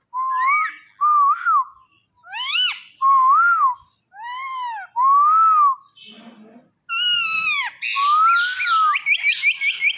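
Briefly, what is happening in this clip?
Indian ringneck parakeet whistling a string of looping notes that rise and fall, mixed with higher chirps and squawky calls.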